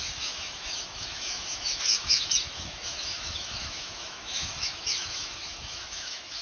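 A large flock of parakeets calling all at once: a dense, continuous chatter of shrill, overlapping squawks, with louder individual calls standing out now and then.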